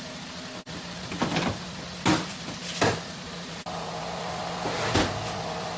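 Sharp knocks on car bodywork: two clunks while the rear end is worked on, then a heavier thump near the end as the trunk lid of a Nissan Sentra sedan is shut, over a steady low hum.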